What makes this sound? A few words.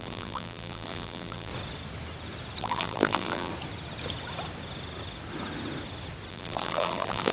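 water splash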